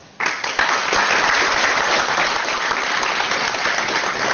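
A roomful of people applauding, the clapping breaking out about half a second in and holding steady.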